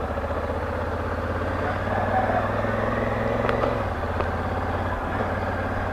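Honda Africa Twin motorcycle engine running steadily while riding, under a rush of wind and road noise. Its note drops a little about three and a half seconds in.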